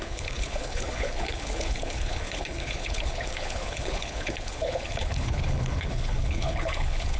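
Underwater sound through a camera housing while snorkeling: a muffled low rumble of moving water with scattered faint clicks, the rumble growing louder about four and a half seconds in.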